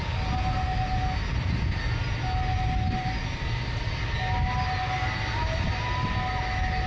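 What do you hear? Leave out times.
BAe 146-type four-engine jet's turbofans running at low taxi power as it rolls along the runway.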